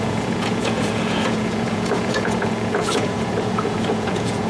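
Small scattered clicks and taps of hands working ribbon-cable connectors and latches inside a projector, over a steady low hum.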